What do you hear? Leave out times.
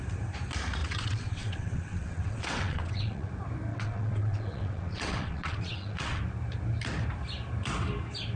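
Irregular sharp knocks and taps over a low steady rumble.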